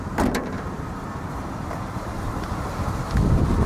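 The rear liftgate of a 2006 Ford Explorer shutting with a single thud about half a second in. A steady low background follows and grows into a louder rumble near the end.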